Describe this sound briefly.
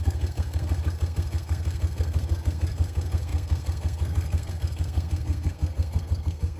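1971 BMW R75/5's air-cooled flat-twin engine idling steadily.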